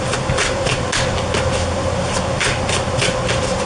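Tarot deck being shuffled in the hands: cards flicking and snapping against one another in quick, irregular bursts, with a lull of about a second in the middle.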